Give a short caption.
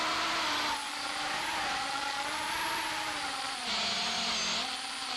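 FPV freestyle quadcopter's motors and propellers whining, heard from its onboard camera, the pitch swooping up and down with the throttle.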